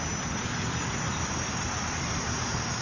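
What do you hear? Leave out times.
Insects shrilling in a steady high-pitched chorus that swells and eases in patches, over soft outdoor background noise.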